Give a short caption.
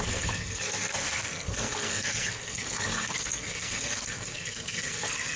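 Tap water running into a metal pot of rice being washed.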